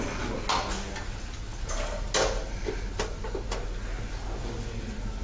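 Sharp plastic clicks and knocks as a filled syringe is seated and clamped into a syringe pump's holder: two louder clicks, the first under a second in and the second a little past two seconds, then two fainter ones.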